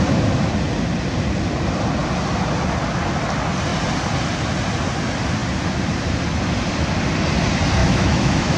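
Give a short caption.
Ocean surf breaking and washing over a stony beach: a loud, steady rush that slowly swells and eases.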